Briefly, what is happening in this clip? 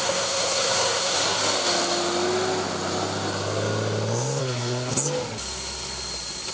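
Off-road 4x4's engine revving up and down repeatedly, its pitch rising and falling.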